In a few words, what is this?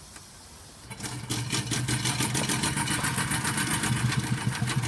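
model steam engine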